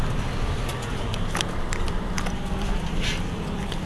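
Mercedes-Benz Citaro C2 city bus's OM936 six-cylinder diesel idling while the bus stands at a stop, a steady low drone, with a few short clicks over it.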